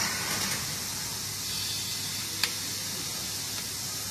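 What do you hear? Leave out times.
Robotic TIG welding cell: a steady hiss over a low electrical hum.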